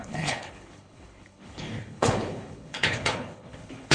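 Steel cabinet doors being unlatched and swung open: a sudden metallic clunk about two seconds in, followed by a few more knocks and rattles of the sheet-metal doors.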